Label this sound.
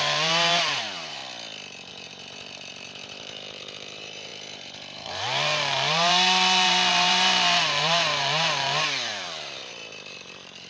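chainsaw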